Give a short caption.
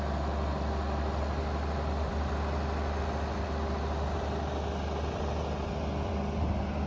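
John Deere 4430 tractor's turbocharged six-cylinder diesel engine running steadily at idle with a deep, even hum.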